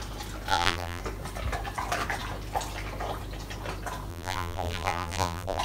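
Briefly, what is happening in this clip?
American Bully dog chewing raw chicken bones.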